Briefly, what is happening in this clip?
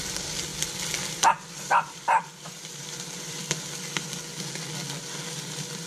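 Open wood fire crackling and hissing steadily, with a few sharp pops, as small birds roast on skewers held over the flames.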